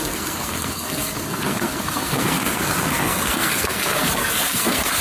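Shallow pond water sloshing and trickling as koi are handled in a plastic bag in a water-filled paddling pool, getting busier about two and a half seconds in.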